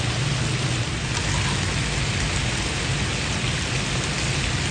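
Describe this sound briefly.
Bacon sizzling on an electric griddle, a steady crackling hiss, with a low hum underneath.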